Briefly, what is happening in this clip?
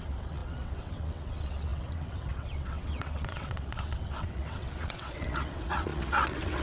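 Low wind rumble on the microphone.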